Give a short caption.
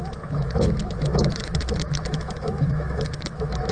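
Water splashing and slapping against a racing outrigger canoe's hull as the crew paddles.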